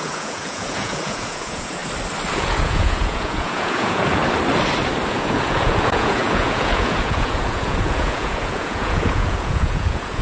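Surf washing on the shore, with wind gusting across the microphone; the wash swells about two and a half seconds in.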